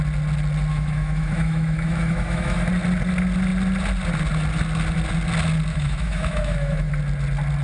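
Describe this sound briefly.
Caterham Classic Graduate's engine at speed, heard from the open cockpit, rising in pitch through the revs and dropping back at each gear change or lift several times, under heavy wind noise on the microphone.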